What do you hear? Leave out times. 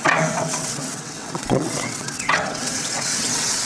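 Lamb T-bone steaks sizzling on a hot gas grill grate, a steady hiss of searing fat and meat. Metal tongs clink and scrape against the grate several times as the steaks are turned and set down.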